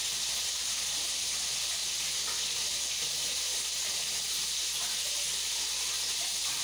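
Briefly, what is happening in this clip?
Water running steadily from a kitchen sink tap, an even rushing hiss with a low steady hum beneath.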